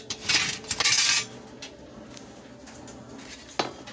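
Hard objects clattering and clinking on a cluttered workbench as it is rummaged through, in two bursts about half a second and a second in, then a single sharp click near the end.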